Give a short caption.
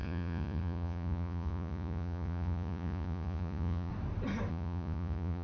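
Steady low outdoor rumble.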